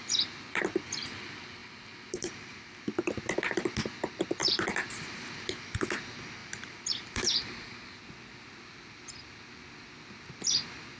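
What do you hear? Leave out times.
Typing on a computer keyboard.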